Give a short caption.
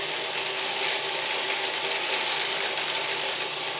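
Electric food processor chopping an olive-oil herb marinade.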